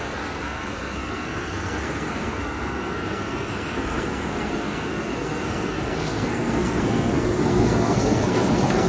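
Tram running along street rails, approaching and passing close below, its rumble and wheel noise growing louder from about six and a half seconds in, with road traffic alongside.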